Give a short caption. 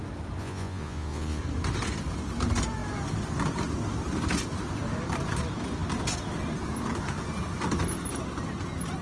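Small amusement-park ride-on train running along its narrow track, heard from aboard: a steady low rumble with irregular sharp clacks from the wheels and carriages.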